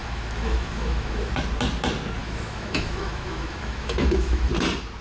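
A ladle knocking a few times against a cooking pot of soup, then a glass pot lid clinking as it is set on the pot, the loudest clink near the end.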